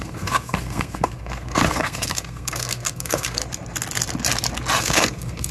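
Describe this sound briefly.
A trading-card hanger box torn open.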